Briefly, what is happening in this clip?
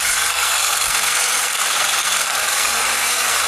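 Reciprocating saw with a carbide-toothed blade running steadily, sawing through a rusted steel leaf-spring U-bolt.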